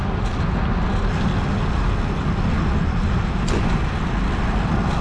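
Wind buffeting a GoPro's microphone while a road bike rolls along a paved path: a steady low, flickering rumble with a hiss above it.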